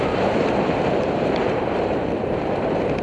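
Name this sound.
wind noise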